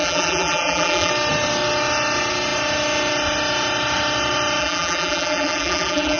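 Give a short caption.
Vertical hydraulic clothing baler's electric motor and hydraulic pump running with a steady hum.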